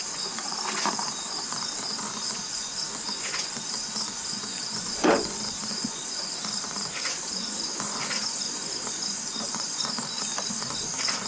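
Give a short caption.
Steady, high-pitched chorus of night insects trilling.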